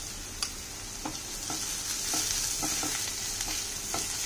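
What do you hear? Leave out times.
Chopped onion and green chillies sizzling in hot oil in a kadhai, with a spatula scraping and tapping against the pan as they are stirred.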